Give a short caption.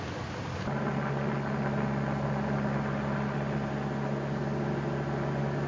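Water from a broken water main rushing across a flooded street.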